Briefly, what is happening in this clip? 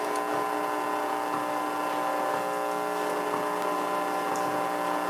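Steady electrical hum: a constant buzz made of several steady tones, with no change in pitch or level.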